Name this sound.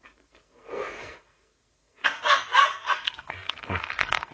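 laughter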